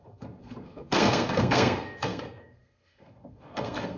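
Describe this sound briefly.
Irregular knocks and thumps as a clear rear window panel is bumped and worked into place against a side-by-side UTV's roll cage.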